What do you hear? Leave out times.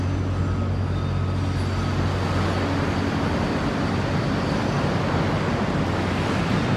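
Tracked hydraulic excavator demolishing concrete: its diesel engine runs steadily under a continuous noise of concrete and debris being broken and dragged.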